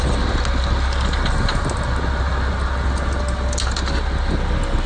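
A hobby knife cutting a wooden part free from a laser-cut kit sheet: small scratching strokes and light clicks over a steady low hum.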